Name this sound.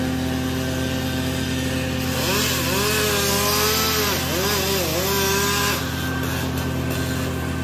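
chainsaw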